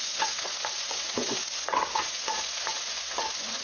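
Chopped green onion sizzling in hot cooking oil and sesame oil in a nonstick wok, with a steady hiss, while a spatula stirs it, scraping and tapping the pan irregularly.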